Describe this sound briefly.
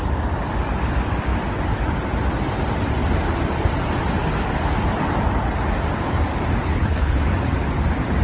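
Road traffic on a wet city street: a steady rush of tyres and engines with a deep rumble.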